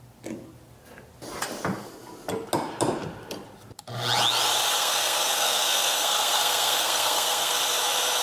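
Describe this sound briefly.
Router cutting mortises in a red oak leg through a domino mortising jig.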